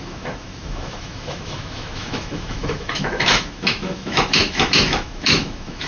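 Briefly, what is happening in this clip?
Sharp clicks and knocks of a car being handled.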